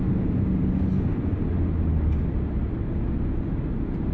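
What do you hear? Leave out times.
Iveco Daily minibus's 3.0-litre four-cylinder turbo-diesel heard from inside the cabin under way.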